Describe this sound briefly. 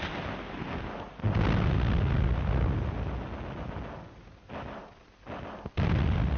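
Military live-fire exercise: repeated gunfire.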